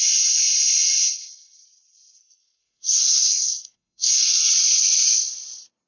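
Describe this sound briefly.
Cordless drill boring into a small metal part held in pliers.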